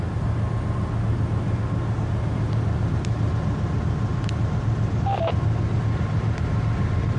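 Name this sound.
train horn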